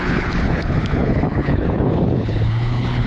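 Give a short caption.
Nissan Patrol 4x4 engine revving hard under load as it ploughs through deep snow, its pitch climbing and dipping as the driver works the throttle.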